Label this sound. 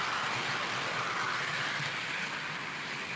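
model train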